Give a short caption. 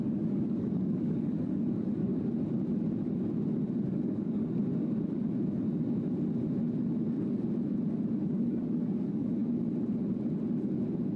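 Steady, low cabin noise inside a Boeing 737-800 climbing after takeoff: its CFM56-7B jet engines at climb power and the rush of air past the fuselage, heard from a window seat over the wing.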